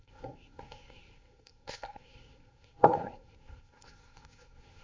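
Close handling noises of a makeup brush being worked in an eyeshadow palette: scattered soft clicks and scrapes, with one louder knock about three seconds in.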